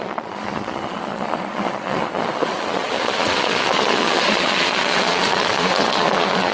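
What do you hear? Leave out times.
Tyres of a Porsche Cayenne SUV crunching over a loose gravel track, with many small stone clicks and pops, over a low steady hum.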